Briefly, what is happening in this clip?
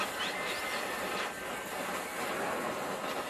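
MagneGas torch flame hissing steadily as it plays on a piece of tungsten.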